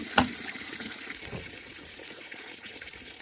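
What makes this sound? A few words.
bamboo knocking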